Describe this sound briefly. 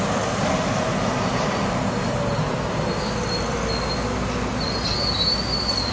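Trams passing on curved street track.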